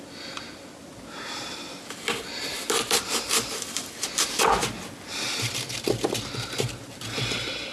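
Light clicks and knocks of cored apple pieces and kitchen utensils being handled on a counter, with one louder knock about four and a half seconds in.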